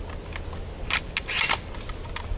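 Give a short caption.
Girsan MC312 inertia-driven 12-gauge semi-automatic shotgun being loaded.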